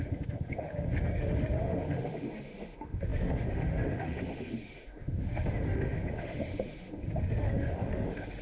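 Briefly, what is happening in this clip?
A diver's breathing heard underwater.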